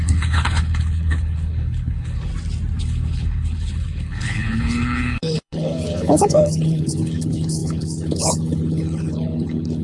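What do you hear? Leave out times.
Holstein dairy cows mooing several times, short separate calls, over a steady low machine drone.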